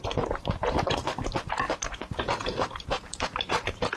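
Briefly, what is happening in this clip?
Close-miked eating of noodles in broth: continuous wet chewing and lip-smacking clicks.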